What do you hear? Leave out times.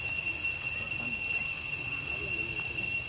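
Outdoor ambience: a steady high-pitched drone that does not change, over a low rumble, with faint distant voices now and then.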